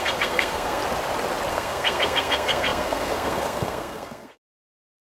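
Steady rush of flowing river water with a small bird giving two quick series of about six chirps, near the start and about two seconds in; the sound fades out and stops about four and a half seconds in.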